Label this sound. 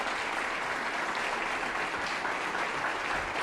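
applause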